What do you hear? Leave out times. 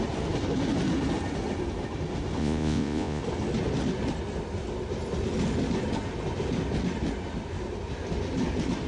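Passenger coaches of a Shatabdi express rolling past at close range.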